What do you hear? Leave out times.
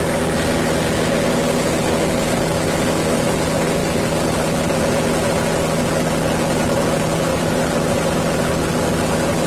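Pitts Special aerobatic biplane's piston engine and propeller droning steadily in level flight, heard from inside the cockpit.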